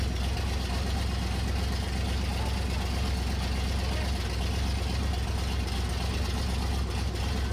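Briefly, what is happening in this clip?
A race car's engine idling loudly with a fast, even pulsing rumble.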